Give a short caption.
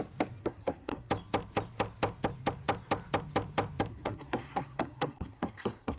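Cleaver chopping on a wooden cutting board, mincing: a few scattered strokes.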